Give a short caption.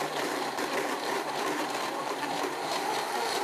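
Blendtec countertop blender motor running, its blades churning greens and liquid into a smoothie with a dense rattling whir.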